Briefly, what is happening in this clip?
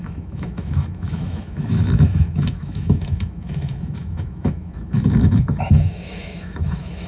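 Flathead screwdriver clicking and scraping against the slots of a kitchen sink basket strainer as it is held against turning.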